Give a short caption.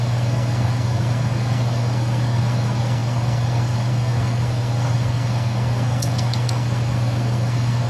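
A steady low mechanical hum.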